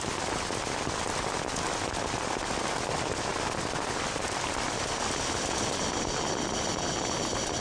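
Steady rain pattering, a dense spray of small drop ticks.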